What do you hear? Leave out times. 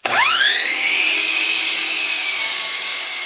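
Hitachi sliding compound miter saw started after a couple of faint clicks, its motor whine rising to speed.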